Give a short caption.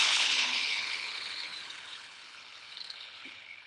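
DEWALT DWE4246 angle grinder spinning down after its mains power is cut at the wall socket.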